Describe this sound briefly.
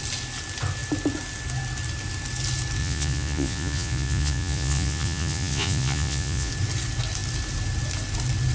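A little oil sizzling in a nonstick frying pan as noodle-and-potato patties are laid in to shallow-fry.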